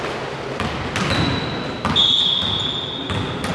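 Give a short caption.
Volleyball being played in a large hall: the ball struck and landing with sharp slaps and thuds.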